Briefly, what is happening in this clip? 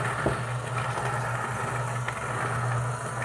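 Niche Zero conical burr coffee grinder grinding a dose of espresso beans.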